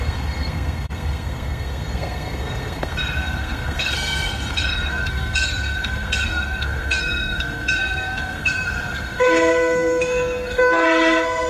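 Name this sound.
train horn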